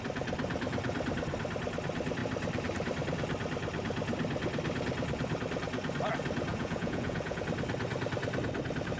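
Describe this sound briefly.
Fishing boat's engine running steadily, with an even, rapid pulsing beat.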